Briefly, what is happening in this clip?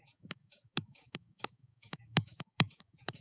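Stylus tapping and clicking against a tablet surface while handwriting.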